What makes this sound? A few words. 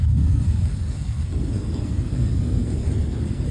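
thunder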